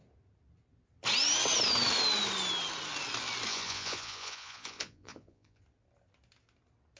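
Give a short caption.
Electric drill spinning the shaft of a Delphi DFP1 common-rail high-pressure diesel pump through a socket, priming the pump with fuel until no air bubbles are left. A short run that whines up and winds down with falling pitch, a brief blip.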